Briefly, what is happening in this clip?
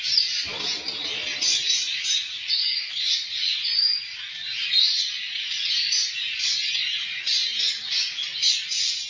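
Many small cage birds chirping in a dense, continuous chatter of short high chirps.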